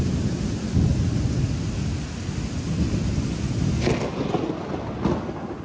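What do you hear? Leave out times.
Heavy tropical rain falling steadily.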